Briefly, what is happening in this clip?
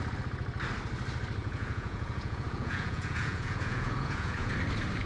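Motorcycle engine running steadily on the move, with continuous road noise.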